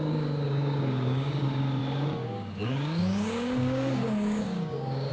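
Off-road 4x4 engine running under heavy load as it drives through deep mud, with mud and water splashing. About three seconds in the engine note dips, then climbs again as it is revved harder.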